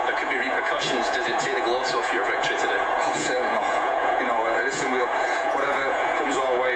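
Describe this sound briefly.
A man speaking in a televised post-match interview, heard over a steady background din.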